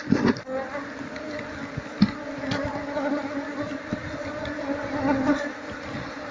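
A colony of Asian honeybees (Apis cerana) buzzing steadily, a massed hum of many wings from a colony disturbed as its comb is cut out. A few short knocks from handling sound over it, the loudest about half a second and two seconds in.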